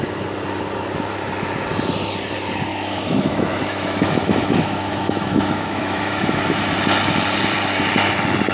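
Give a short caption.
Distant farm tractor's diesel engine running steadily under load as it pulls a tillage implement across a stubble field, heard as a low drone whose pitch shifts in the later part as the tractor comes closer. Irregular crackling bursts break in over the drone.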